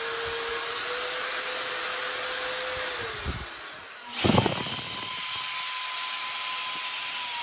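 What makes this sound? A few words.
drill press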